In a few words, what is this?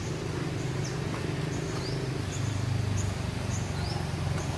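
engine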